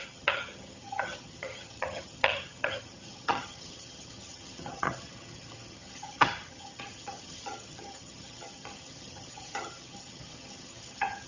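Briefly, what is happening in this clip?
Chopped onion going into hot olive oil in a nonstick frying pan and being stirred with a wooden spoon.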